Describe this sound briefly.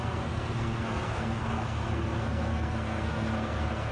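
Low, steady engine hum of an approaching motorboat, slowly growing louder.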